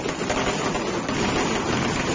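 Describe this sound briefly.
Ground fireworks going off in a continuous, dense crackle of rapid bangs, steady and loud throughout.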